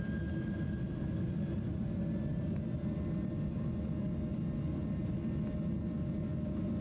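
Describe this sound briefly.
Boeing 737's CFM56 turbofan engines, heard from inside the cabin, spooling up to takeoff thrust.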